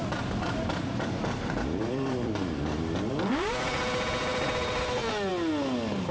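Sport motorcycle engine revving: a few short throttle blips, then a sharp climb to a high rev held steady for over a second before the pitch falls away as the throttle closes.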